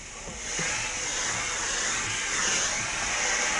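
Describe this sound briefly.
A few low knocks and clatter.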